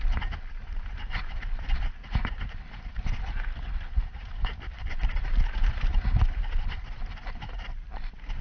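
Mountain bike riding fast down a dirt forest trail, heard from an on-board camera: steady wind rumble on the microphone, tyres crunching over dirt and stones, and a string of knocks and rattles from the bike over rough ground, the sharpest about six seconds in.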